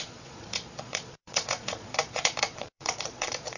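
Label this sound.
hamster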